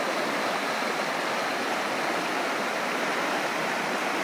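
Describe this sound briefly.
Fast-flowing stream rushing over its bed in white water.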